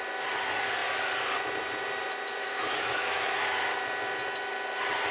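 KIA CNC turning center running under power, a steady machine whine with several fixed tones. On top of it, about every two seconds, a brief high tone comes, followed by a longer high whine of about a second.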